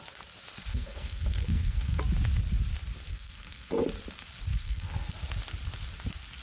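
Chopped cabbage and vegetables sizzling on a hot cast-iron cauldron lid, a steady frying hiss with small crackles. A low rumble runs under it for a couple of seconds about a second in.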